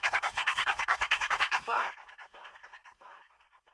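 The end of a hip hop backing track: a rapidly repeated, chopped pitched sound, about ten pulses a second for two seconds. Then the bass drops out and the pulses echo on, fading away to nothing.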